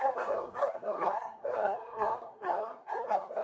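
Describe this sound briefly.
Dogs barking in quick succession.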